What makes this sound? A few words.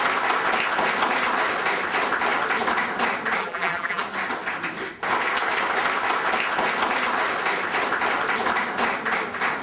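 applause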